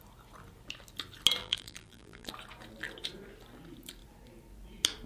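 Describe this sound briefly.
Close-up eating of snow crab: wet chewing and smacking, broken by a few sharp clicks and cracks of shell.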